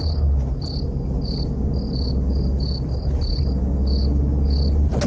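Crickets chirping in short, high chirps about twice a second, over a low car-engine rumble that stops shortly before the end. A sharp click comes near the end.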